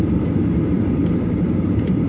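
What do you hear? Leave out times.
Airliner's jet engines heard from inside the passenger cabin as a steady, unbroken low drone while the plane taxis toward the runway before take-off.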